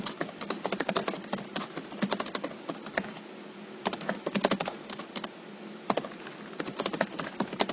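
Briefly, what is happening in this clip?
Typing on a computer keyboard.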